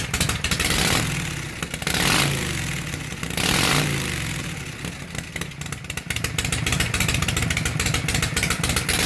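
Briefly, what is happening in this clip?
1979 Harley-Davidson Shovelhead 80 cubic inch V-twin engine running just after a cold start on choke, exhausting through short slash-cut drag pipes.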